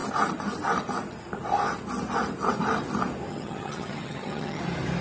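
A stone roller rubbed back and forth over a ridged stone grinding slab (sil batta), crushing dried red chillies and black pepper into masala. A rhythmic scraping at about two strokes a second turns into a steadier, smoother rub about halfway through.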